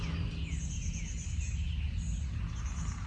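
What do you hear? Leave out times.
Outdoor background of birds chirping, many short falling chirps throughout, over a steady low rumble.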